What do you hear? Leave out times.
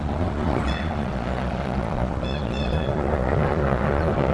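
A plow truck's engine and tyre rumble, steady and slowly fading as it drives away.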